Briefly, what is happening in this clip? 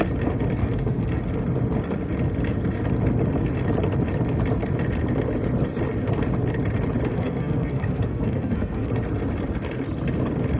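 Shopping cart rolling over pavement: a steady rattling clatter of wheels and wire frame.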